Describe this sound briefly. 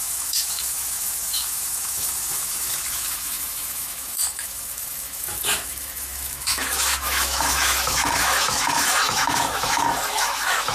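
A few sharp spoon-on-plate clinks as cornstarch slurry goes into hot caramel in a nonstick frying pan.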